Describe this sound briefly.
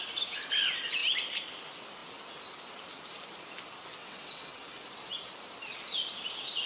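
Songbirds singing.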